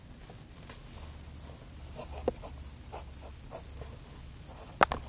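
Yellow wooden pencil scratching on lined paper in short strokes, with a few light taps and a sharp click about two-thirds of the way through, the loudest sound here.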